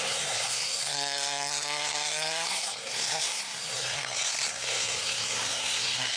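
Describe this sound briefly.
Demolition-derby compact cars' engines revving hard, rising and falling in pitch again and again, over a steady wash of crowd noise from the grandstand.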